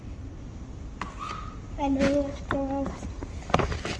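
A young girl's voice: two short, steadily held syllables about halfway through, followed by a few sharp handling clicks near the end as a gift bag is opened.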